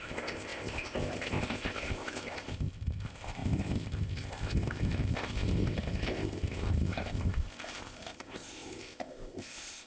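Trek Remedy 8 mountain bike coasting down rock, its rear freewheel hub ticking, with rattles and knocks from the bike over the rough ground and wind rumble on the microphone. About three-quarters of the way through the rumble drops away, leaving mostly the quieter clicking.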